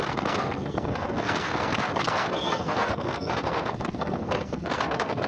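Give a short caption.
Heavy wind buffeting on the microphone from a moving vehicle, over the steady engine rumble of a group of touring motorcycles riding close behind.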